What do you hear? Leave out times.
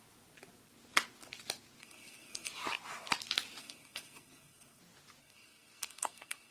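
Hands working a small cardboard trading-card box open: scattered light clicks and taps with soft rubbing and crinkling of cardboard and tape.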